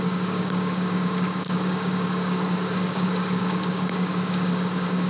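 V6 car engine idling warm at about 740 rpm: a steady hum with a few faint clicks.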